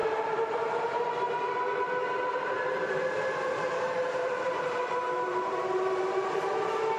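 Steady whine of running factory machinery: several sustained tones held together, drifting slowly up and down in pitch.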